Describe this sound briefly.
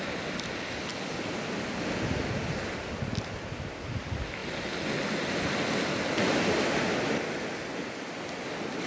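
Sea surf washing in and out with wind buffeting the microphone.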